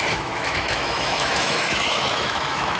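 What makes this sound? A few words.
model train accessory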